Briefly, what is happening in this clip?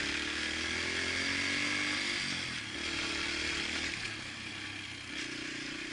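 Yamaha TTR125's single-cylinder four-stroke engine running under load on a trail ride, its pitch climbing and falling several times.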